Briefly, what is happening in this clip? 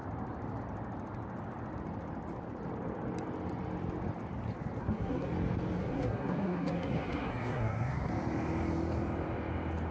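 Outdoor road traffic noise.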